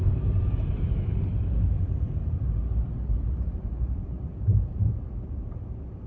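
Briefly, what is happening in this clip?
Low, steady rumble of a car driving slowly in city traffic, heard from inside the cabin, rising and easing a couple of times.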